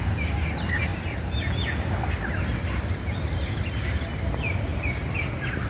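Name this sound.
birds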